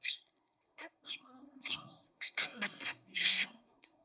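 Budgerigar chattering in a run of short, scratchy squawks with brief gaps between them, the loudest about three and a half seconds in.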